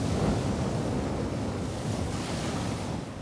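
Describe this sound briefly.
Ocean surf washing ashore, with wind buffeting the microphone.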